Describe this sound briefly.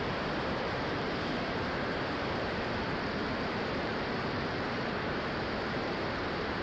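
RC model jet's engine and airflow heard from the onboard camera: a loud, steady rush with a faint whistling tone that slowly sags in pitch.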